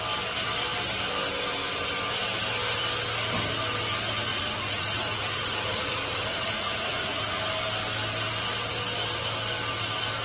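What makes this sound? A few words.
band sawmill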